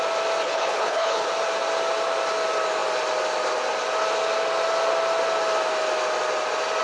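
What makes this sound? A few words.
angle grinder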